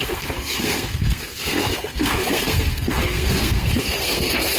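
Shallow muddy water splashing and sloshing in short, irregular bursts, from fish thrashing and hands groping through the mud.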